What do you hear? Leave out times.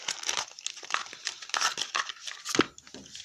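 Plastic wrestling action figures handled and knocked about right at the phone's microphone: dense, irregular rustling and clicking.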